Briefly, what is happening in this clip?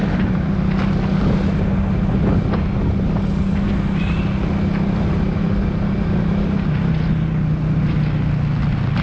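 Motorcycle engine running steadily at road speed, with wind rumbling on the microphone.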